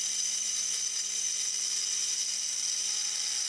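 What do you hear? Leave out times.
Small electric drill running steadily with its bit grinding into a water-wetted ruby ball: a steady high whine over a low hum. The cutting is under way, the water turning milky with ground ruby.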